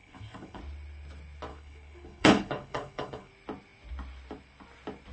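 Light knocks and clicks of a frying pan shifting on a gas-stove grate as a tortilla is pressed down into it by hand. One sharp knock about two and a half seconds in is the loudest, followed by a few lighter taps.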